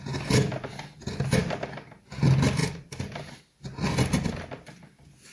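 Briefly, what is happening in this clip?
Steel carving chisel cutting into a wooden bowl blank by hand.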